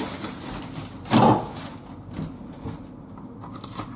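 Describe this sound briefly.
Kitchen food-prep handling sounds.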